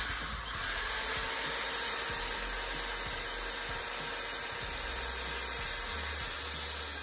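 Corded electric drill starting abruptly with a high motor whine that dips briefly in pitch and recovers, then runs steady while boring a hole through a red plastic piece. Near the end it winds down, the pitch falling away.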